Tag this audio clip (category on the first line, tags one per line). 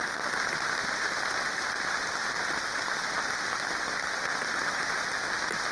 Soundscapes > Nature
artistic-intervention
phenological-recording
sound-installation
raspberry-pi